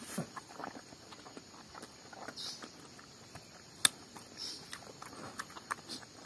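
A person chewing and smacking a mouthful of rice and smoked pork, with scattered small wet clicks and one sharper click a little past halfway.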